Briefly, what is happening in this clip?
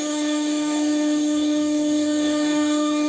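1325 CNC router spindle running steadily with a constant whine as its bit mills a relief pattern into a wooden door panel, with the noise of the cutting under it.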